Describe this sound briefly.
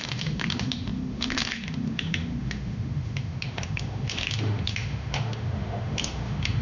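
Thin plastic packaging bags crinkling and crackling as hands unwrap the monitor's cables and accessories.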